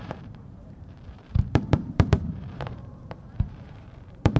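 Aerial firework shells bursting. After a quiet first second and a half comes a cluster of sharp booms with a rumbling echo, then a single boom, then a quick run of three more booms near the end.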